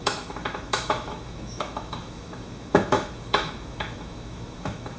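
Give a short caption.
Irregular light clicks and small knocks from hands pulling tubing off the fittings inside an ozone generator's metal case.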